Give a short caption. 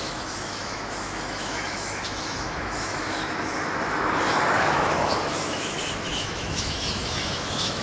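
A roosting colony of fruit bats calling: many short, high squeaks and chatters overlapping without a break.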